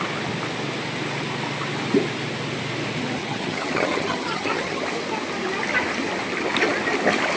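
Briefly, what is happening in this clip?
Fast, shallow river water running steadily over a riverbed.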